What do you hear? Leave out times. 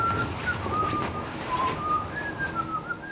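A person whistling a slow tune: a string of held notes stepping down and up again, over faint background noise.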